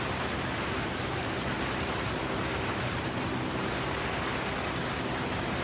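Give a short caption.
Single-engine Cessna 172 in flight: the engine and propeller run steadily under a constant rush of airflow noise, with no change in power.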